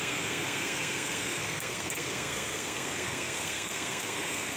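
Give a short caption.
Steady rushing of a waterfall, water pouring over rocks.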